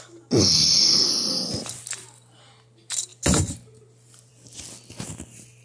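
Wooden toy trains derailing and tipping over: a sharp clack, then a loud hiss that fades away over about a second and a half, and two more wooden knocks about three seconds in.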